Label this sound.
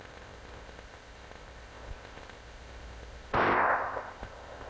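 gunshot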